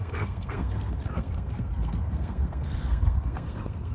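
Dogs playing on wood-chip ground: short, irregular scuffs and breaths, a few every second, over a steady low rumble.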